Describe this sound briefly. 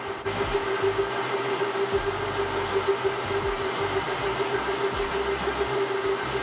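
Vitamix blender running, blending almond flour with water into almond milk.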